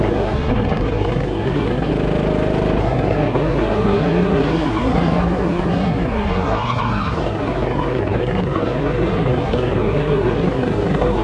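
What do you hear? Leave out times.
Go-kart at racing speed, heard from on board: the motor runs hard and rises in pitch on each straight, and the tyres scrub and squeal through the tight corners.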